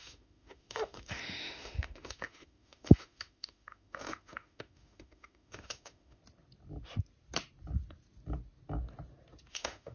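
A trading card being handled and slid into a soft clear plastic sleeve: light plastic rustling, with scattered small clicks and taps of card stock against the sleeve and the desk mat.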